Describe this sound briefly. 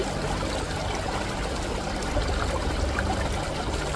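Water trickling and gurgling down a small, partially frozen stream, a steady, even rush with no breaks.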